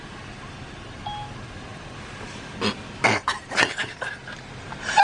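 Steady low rumble inside a vehicle cab, like an idling engine heard from the seat. About two and a half to three and a half seconds in come four short, sharp breathy noises, and a voice breaks in right at the end.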